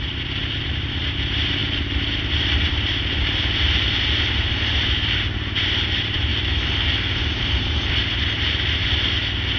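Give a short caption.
Honda VTR1000's V-twin engine running at a steady road speed, heard as a pulsing low note under steady wind and road noise.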